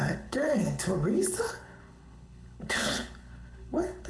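A person's wordless vocal sounds: two pitched, gliding hums or exclamations in the first second and a half, then a short throat-clearing sound about three seconds in.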